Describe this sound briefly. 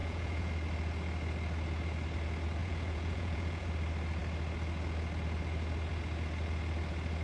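Heavy diesel engines of road-construction machinery idling steadily: a deep, even hum with a thin, steady high whine over it.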